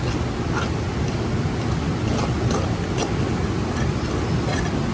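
Fast-flowing stream and river water gushing: a steady, even rush, with faint light ticks scattered through it.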